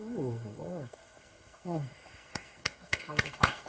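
Short sliding vocal exclamations, then a few people clapping unevenly from about two and a half seconds in.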